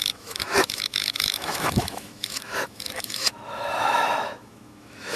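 Broken plastic Rubik's cube pieces clattering and scraping on a tiled floor, played backwards: a run of sharp clicks and scrapes, then a swelling rush of noise that drops away and rises again near the end.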